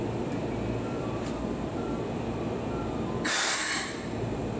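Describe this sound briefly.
Steady low hum of parked Keikyu electric trains.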